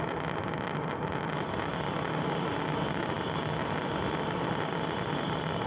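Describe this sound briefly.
Steady in-flight drone of a KC-135 Stratotanker: engine and airflow noise heard inside the boom operator's compartment, an even rush with a few constant tones running through it.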